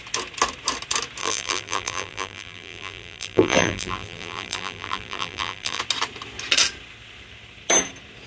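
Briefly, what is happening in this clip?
Small clicks and rattles of carburetor parts being handled as the top of a Carter Thermoquad carburetor is worked off, with four louder knocks spread through.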